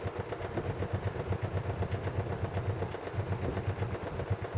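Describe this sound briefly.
Sailing yacht's engine running at a steady, low, rapid pulse while motoring.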